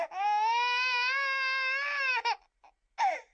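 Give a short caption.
A baby crying: two long, high wails with shorter sobbing cries and breaks for breath between them.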